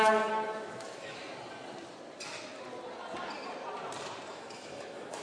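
A loud, steady signal tone at one fixed pitch, fading away about half a second in. After it the echoing ambience of a large hall, with a few sharp knocks.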